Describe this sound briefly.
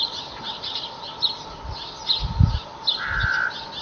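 Many rapid, high-pitched bird chirps, continuous and overlapping, over a faint steady tone.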